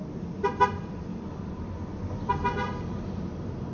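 Car horn sounding in short toots: a quick double beep about two-thirds of a second in, then a few rapid beeps around two and a half seconds in. Beneath them, the steady low drone of a car driving, heard from inside the cabin.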